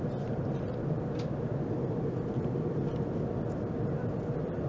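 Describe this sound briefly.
Steady cabin drone inside an Airbus A330-300 in flight: engine and airflow noise with a constant low hum and rumble.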